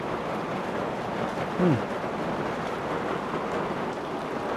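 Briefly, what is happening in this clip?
Steady heavy rain, an even hiss of falling water throughout.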